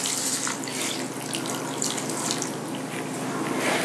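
Chicken broth pouring in a steady stream from a glass measuring cup onto uncooked rice, salsa and beans in a cast iron skillet, splashing and trickling.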